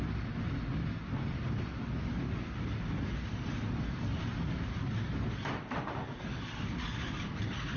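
Teagle sack hoist (rope-on-winch system) in operation: a steady rattling rumble from its winch and rope/chain, with two sharp knocks close together about five and a half seconds in.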